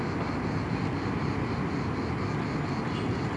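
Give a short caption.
Steady outdoor background rumble with no distinct source.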